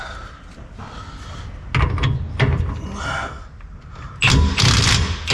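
Cordless impact wrench hammering in short bursts on a GM 10-bolt rear axle's pinion nut, crushing the crush sleeve to set pinion bearing preload. The bursts start about one and a half seconds in, and the loudest come near the end.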